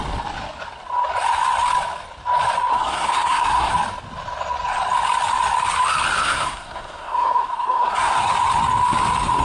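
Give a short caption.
WLtoys 144001 RC buggy's brushed electric motor and gear drivetrain whining, heard from a camera on the car.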